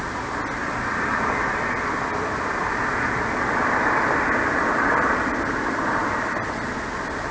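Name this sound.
ambient noise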